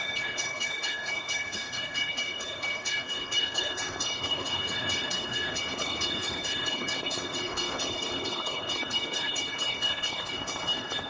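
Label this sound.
steam locomotive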